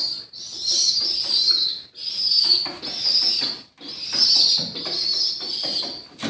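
Young pigeons (squeakers) begging for food: a run of high-pitched squealing, whistle-like calls, about seven in a row with short gaps, mixed with some flapping of wings.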